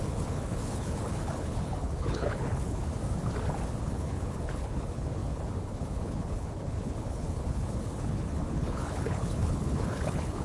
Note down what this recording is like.
river Oder, near Czelin (Poland), light waves and wind in trees, (Sony PCM D50, DPA4060)